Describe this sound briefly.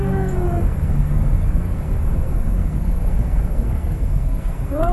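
Domestic cat giving long, drawn-out threat yowls at another male cat in a standoff before a fight.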